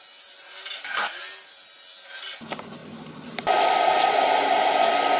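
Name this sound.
arc welding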